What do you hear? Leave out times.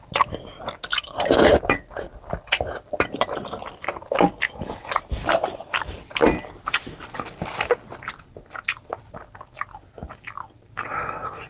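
Close-miked eating: wet chewing and smacking with many small clicks of wooden chopsticks against a stainless steel bowl.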